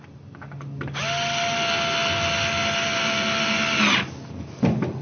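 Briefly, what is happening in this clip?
Small cordless screwdriver driving screws into a wooden handle.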